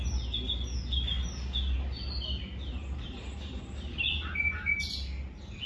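Caged songbirds chirping: a quick run of short, high, repeated chirps, about three a second, with a louder call near the end and one sharp click about five seconds in.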